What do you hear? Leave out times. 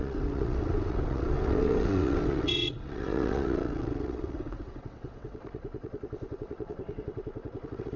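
Motorcycle engine running loud and slightly climbing in pitch.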